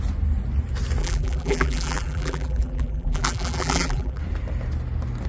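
Plastic air-cushion packing crinkling and rustling as a boxed model railway wagon is handled and pulled out of a cardboard shipping carton, with a few sharper crinkles partway through.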